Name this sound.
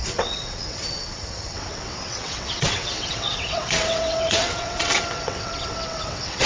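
chopping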